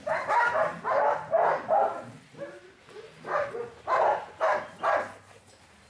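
A dog barking repeatedly in quick runs of short barks, pausing about two and a half seconds in, with one last bark near the end.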